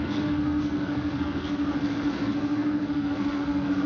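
Running noise heard inside a moving electric passenger train: a steady rumble of wheels on the track with one constant hum over it.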